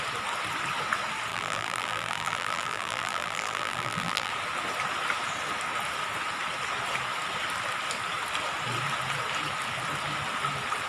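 Steady rain falling onto shallow floodwater: a continuous watery hiss with scattered drop ticks, and a thin steady tone underneath.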